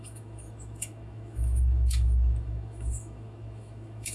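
Hard plastic toy parts clicking as a transforming robot figure is turned over in the hands, a few sharp clicks spaced out. About halfway through comes a dull low rumble of handling noise, the loudest sound.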